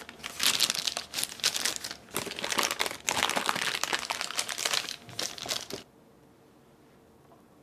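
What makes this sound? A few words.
parchment paper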